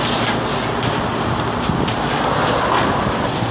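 Steady rushing noise in a self-serve car wash bay, with a foam brush scrubbing a soapy car's side panels.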